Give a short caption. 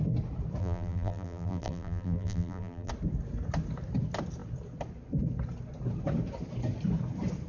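A truck driving slowly over a rough, rutted dirt track, heard from inside the cab: a steady low rumble with frequent sharp knocks and rattles and a few heavier thumps as it bounces over the ruts.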